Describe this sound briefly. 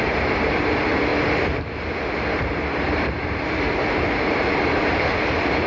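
JR 415 series electric train running at steady speed, heard from inside the car: a loud, dense running noise of wheels and running gear with a steady hum, closed in by a tunnel.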